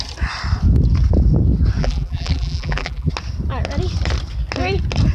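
Someone running over grass and dry leaves while carrying the phone: uneven footfalls and crunching with rumbling handling and wind noise on the microphone. A child's voice is heard briefly near the end.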